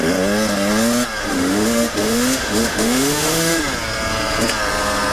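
KTM 300 TPI's single-cylinder two-stroke engine revving up and down as the bike is ridden. Its pitch rises and falls about four times, then holds steadier near the end.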